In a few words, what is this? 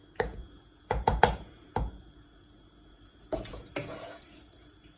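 pot and utensils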